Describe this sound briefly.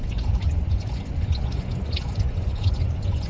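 Engine coolant trickling and splashing out of the opened radiator drain petcock of a 2003 Camry in irregular drips and pours, over a steady low rumble of outdoor city background noise.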